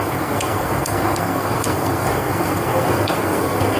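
Small screwdriver turning the terminal screw of a two-way switch to clamp a wire, giving faint, irregular light ticks about twice a second.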